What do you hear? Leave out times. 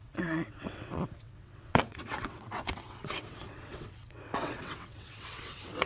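A cardboard shipping box being opened by hand: packing tape tearing and flaps rustling and scraping, with scattered sharp knocks and clicks as the box is handled.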